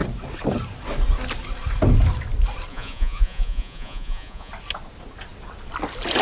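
Water splashing as a hooked small pacu thrashes at the surface and a landing net is dipped in to scoop it near the end, with a low thump about two seconds in.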